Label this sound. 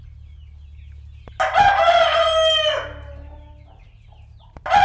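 rooster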